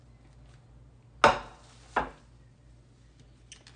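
A glass baking dish is set down on a granite countertop: two sharp clunks less than a second apart, the first louder.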